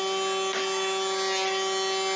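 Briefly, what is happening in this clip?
A machine's electric motor humming steadily at one unchanging pitch, with a few short knocks of wooden pieces being set down on a board.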